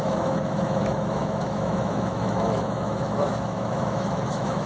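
Steady engine and tyre road noise heard from inside a moving road vehicle driving on a wet highway.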